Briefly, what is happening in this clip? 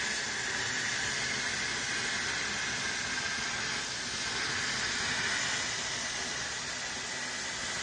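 CNC gantry plasma cutter cutting sheet metal: the plasma arc and its compressed-air jet make a loud, steady hiss throughout.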